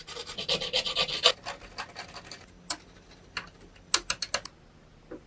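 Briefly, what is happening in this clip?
Workshop handling and cutting of a thin metal plate: scattered clicks, taps and short scrapes.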